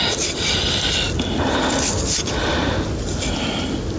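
Soft scraping and rubbing of fingers working soil off a freshly dug rein guide, a few brief scrapes over a steady background hiss.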